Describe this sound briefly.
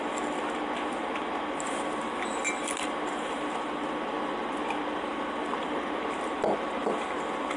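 A drinking cup set down on the table.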